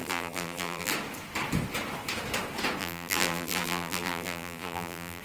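Burn-barrel fire in the rain: irregular crackles and ticks, several a second, over a steady hiss.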